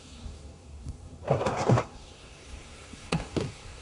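Finely chopped onion in ghee sizzling in a pot as it is sautéed and stirred, with a loud scrape of the spoon about one and a half seconds in. Two sharp knocks follow a little after three seconds.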